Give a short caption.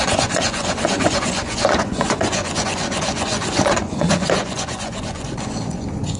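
Sanding the plastic clock base where a crack was filled with plastic powder and super glue.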